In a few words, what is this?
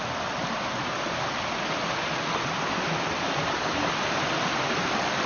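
stream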